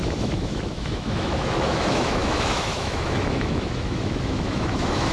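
Rough sea surf breaking and washing against a rocky shore, with wind buffeting the microphone.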